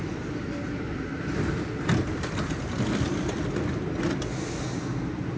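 Series 4000 metro train standing at a station platform: a steady low hum from the train, with a few sharp clicks and a knock about one and a half seconds in.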